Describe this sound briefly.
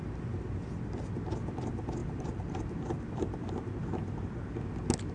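Steady low background hum with scattered faint clicks and taps, a few of them sharper.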